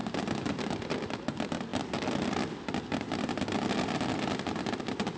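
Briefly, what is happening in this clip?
Aerial fireworks finale: a dense, unbroken barrage of bursting shells and crackle.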